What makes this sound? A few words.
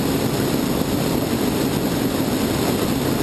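model airplane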